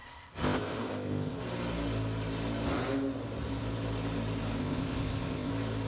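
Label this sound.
car engine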